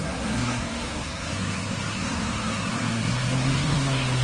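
Diesel engine of a Tata tractor-trailer truck running steadily under load as it pulls a loaded trailer through deep mud, its pitch rising gently toward the end.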